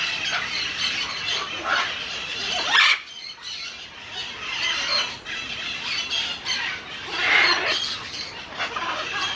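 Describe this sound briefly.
Blue-and-gold macaws bathing in a shallow pool under a trickling waterfall: water splashing and spattering as a macaw flaps and shakes its wings in the water, with squawks.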